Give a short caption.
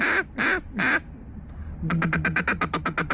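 Hand-blown duck call sounding loud, close runs of quacks.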